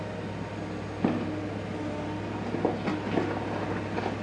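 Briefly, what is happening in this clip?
Caterpillar M316D wheeled excavator's diesel engine running steadily while it works, with a few sharp metallic clanks and knocks from the bucket in broken ground and rubble.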